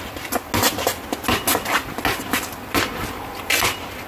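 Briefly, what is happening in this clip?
Basketball dribbled hard on an asphalt driveway.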